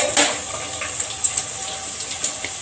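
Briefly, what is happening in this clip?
Sliced onions frying in oil in a non-stick pot while a spatula stirs them.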